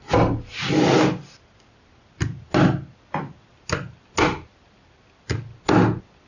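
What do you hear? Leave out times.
Small magnetic steel balls clicking and snapping together and rasping against each other as they are handled, in irregular clusters of sharp clicks with short pauses between.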